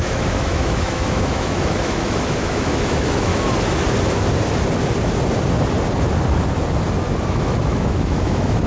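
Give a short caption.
Wind buffeting the microphone over the rush of water and the steady drone of a motorboat engine.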